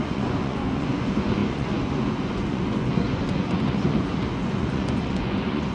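Seoul subway train running at speed through a tunnel, heard from inside the carriage: a steady rumble of wheels on rails and running gear.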